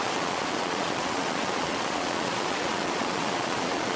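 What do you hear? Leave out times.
Whitewater rapids rushing: a loud, steady, even noise of churning water with no breaks.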